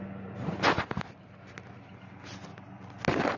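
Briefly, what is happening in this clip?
Handling noise as the phone camera is picked up and moved about, with a few short knocks and rustles of plastic packaging over a steady low hum.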